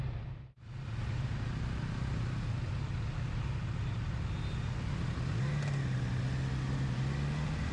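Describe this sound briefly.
Motorcycle running at road speed with steady wind and road noise.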